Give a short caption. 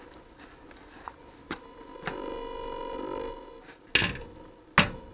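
Handling noise on a quadcopter's onboard camera as it is carried and set down.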